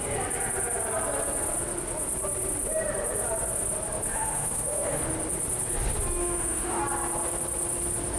from/behind window, Mladinska, Maribor, Slovenia - night cricket
summer night sounds